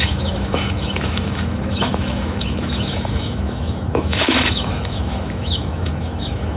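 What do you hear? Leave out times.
Footsteps on concrete porch and steps over a steady low hum.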